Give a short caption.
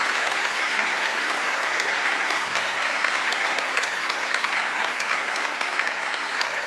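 A large audience applauding in a hall.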